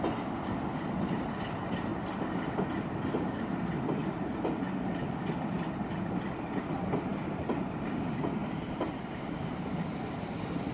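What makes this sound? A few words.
diesel locomotive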